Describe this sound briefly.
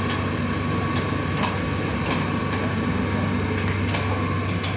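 Hitachi long-arm excavator's diesel engine running steadily as it digs and swings a bucket of soil, with scattered sharp metallic clanks from the boom and bucket.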